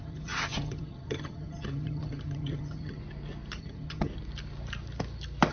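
Crunchy bim bim snack being chewed close to the microphone: scattered crunches and sharp clicks, with a short rustle of the snack bag about half a second in, over a steady low hum.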